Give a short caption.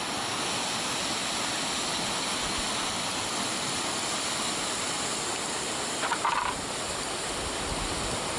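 Whitewater river rapids rushing steadily as a dense, even hiss of water.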